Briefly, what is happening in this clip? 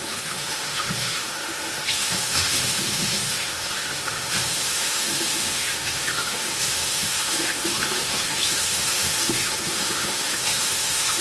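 A tap running into a sink while a face is rinsed, the water sound swelling and changing in stretches as it is splashed.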